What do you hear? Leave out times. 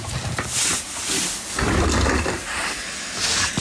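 Shuffling and rustling as a person moves about on a carpeted floor and handles sheets of paper.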